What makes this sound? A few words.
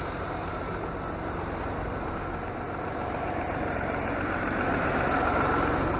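vehicle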